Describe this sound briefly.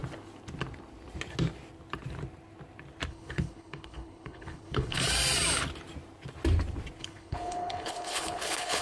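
Small clicks and taps of parts being handled.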